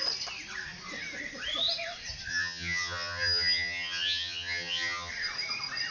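Several caged white-rumped shamas (murai batu) singing at once: a dense stream of quick whistled and chattering phrases that glide up and down in pitch. A thin, high, steady note comes and goes over them.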